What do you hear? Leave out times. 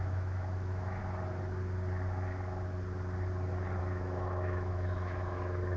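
An engine drones steadily over a low rumble, its pitch drifting slowly up and down.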